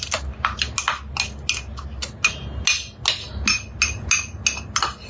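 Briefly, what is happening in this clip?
Wooden spoon scraping and knocking tomato puree out of a ceramic mug into a Thermomix's steel mixing bowl.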